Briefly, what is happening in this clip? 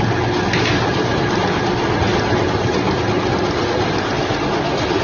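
Brother Puppet electric household sewing machine running steadily, sewing a zigzag stitch.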